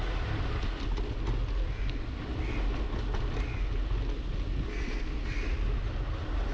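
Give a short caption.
Wind rushing over the handlebar-mounted camera's microphone, with road noise from a bicycle rolling along a wet street.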